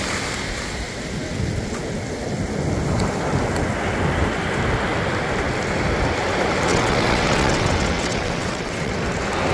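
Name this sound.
ocean waves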